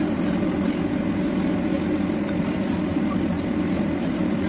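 A steady low rushing hum of kitchen noise, with a few faint light ticks as a silicone spatula stirs potatoes, carrots and liver in the pan.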